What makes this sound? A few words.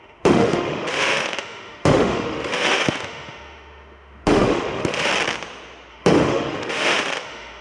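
fireworks cake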